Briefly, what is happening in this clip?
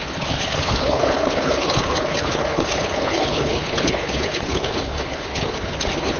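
Case MX110 tractor's diesel engine running steadily under load while pulling a seed drill, with rapid metallic clatter and ticking from the drill's coulters, springs and seed metering.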